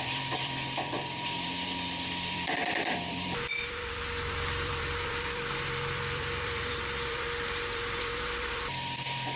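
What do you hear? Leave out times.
Ground beef and chopped onion sizzling in a frying pan while a wooden spoon stirs and scrapes through it, with small clicks of the spoon against the pan.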